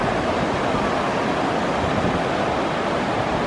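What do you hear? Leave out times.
Ocean surf breaking and washing up a sandy beach in a steady rush, with wind buffeting the microphone in low rumbles.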